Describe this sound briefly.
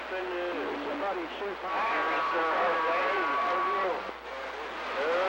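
CB radio receiver audio: faint, garbled voices of distant stations under a steady hiss of static.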